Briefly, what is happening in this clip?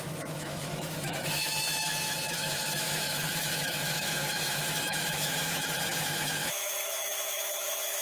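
Jet variable-speed bandsaw cutting a hard mulga log.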